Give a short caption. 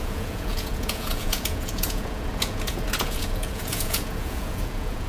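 Scattered light clicks and taps of a table knife cutting pats of butter on its paper wrapper and setting them on toast on a glass plate, over a steady low hum.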